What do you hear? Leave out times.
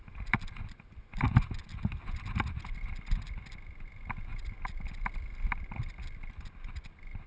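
Rocky Mountain Flatline downhill mountain bike rolling down a rocky dirt trail, heard from a rider-mounted camera: steady tyre and trail noise with frequent irregular clattering knocks as the bike hits bumps and rocks.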